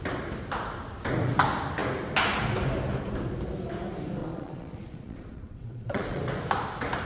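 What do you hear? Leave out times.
Table tennis rally.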